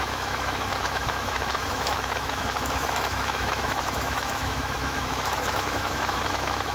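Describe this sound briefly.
Single-cylinder engine of a Bajaj commuter motorcycle running steadily at cruising speed, heard from the rider's seat under a steady rush of wind and road noise.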